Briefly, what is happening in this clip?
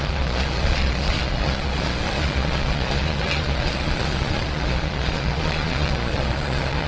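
Freight train wagons and hopper cars rolling past, steel wheels clicking steadily over the rail joints over a continuous low rumble.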